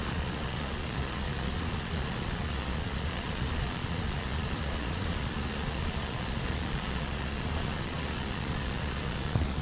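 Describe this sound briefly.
Large waterfall in flood: a steady, even rush of falling water.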